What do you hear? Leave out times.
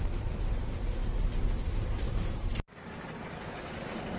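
Goods truck driving on the highway.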